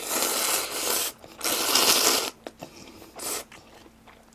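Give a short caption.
Close-miked eating of ramen noodles.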